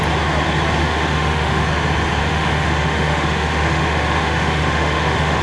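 Fire truck engine idling steadily: a constant low drone with an even rushing noise over it.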